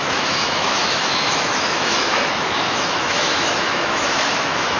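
Steady outdoor background hiss with small birds calling: thin, high chirps that slide downward, repeated several times.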